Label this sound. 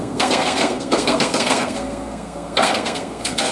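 excavator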